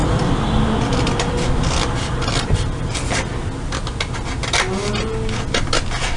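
Scissors cutting along the edge of a paper journal page: a series of faint, irregular snips.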